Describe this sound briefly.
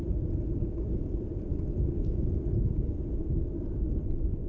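Steady, muffled rumble of wind and rolling noise picked up by an action camera moving along a street.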